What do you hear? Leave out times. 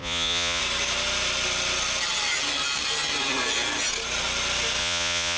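Handheld angle grinder cutting into the metal body of an old Greyhound bus.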